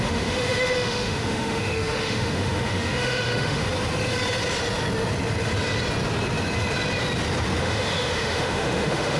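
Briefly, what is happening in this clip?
Double-stack intermodal freight cars rolling past close by: a steady rumble of steel wheels on rail, with the wheels squealing in a held tone and higher wavering whines over it.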